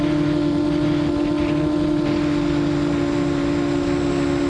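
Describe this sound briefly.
Brushless electric motors and propellers of a small multirotor drone whining steadily, heard up close from the on-board camera.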